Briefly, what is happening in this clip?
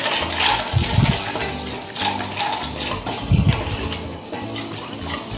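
Hand beater stirring a runny batter of oil, water and gram flour in a stainless steel bowl, clinking and scraping against the metal in quick repeated strokes.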